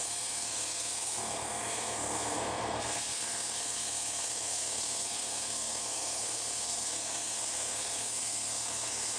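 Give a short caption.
Handheld plasma cutter's torch hissing steadily as it cuts through 14-gauge sheet steel, over a steady hum.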